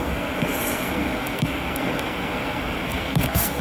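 Four short, sharp clicks from an input device used to annotate the screen, the loudest about three seconds in, over faint room tone.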